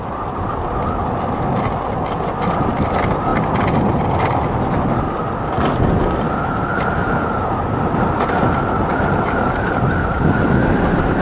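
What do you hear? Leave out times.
Yamaha R15 V3 motorcycle, a 155 cc single, riding at a steady speed: engine running with a constant faint whine and heavy wind rush on the helmet microphone.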